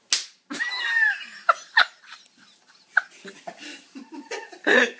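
A wooden spoon smacks once against a man's cheek, a sharp slap just after the start, followed by a pained yell and then laughter.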